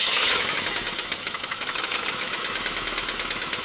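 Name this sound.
car engine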